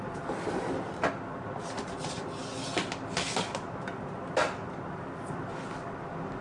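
Light clicks and knocks of a plastic container lid being handled and set down on a kitchen countertop, with a brief rustle in the middle; the sharpest knock comes a little past halfway.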